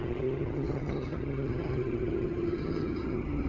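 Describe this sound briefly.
Zero DSR-X electric motorcycle under way: the electric drive's whine glides up and down in pitch with speed over a steady rush of wind on the microphone, with a few sharp knocks in between.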